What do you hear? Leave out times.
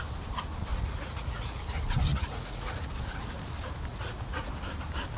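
Dog panting close by, in short, uneven breaths.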